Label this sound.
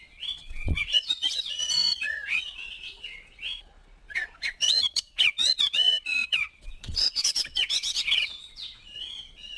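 magpie-robin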